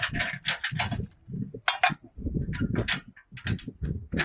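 A metal mug clinking and knocking against the rim of an aluminium milk can as it is dipped in and lifted out, in a rapid run of sharp metallic clicks. Gusty wind buffets the microphone underneath.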